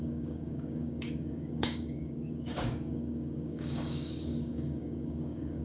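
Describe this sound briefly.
Small handling sounds of placing window clings on a glass bottle: a few sharp clicks and taps.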